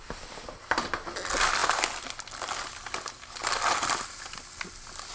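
Clear plastic inner bag of an MRE crinkling as it is picked up and turned over in the hand, with louder bouts about a second and a half and four seconds in. Loose contents shift inside with an unexplained noise.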